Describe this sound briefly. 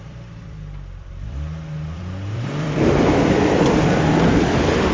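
A car engine catching and revving up in several rising steps.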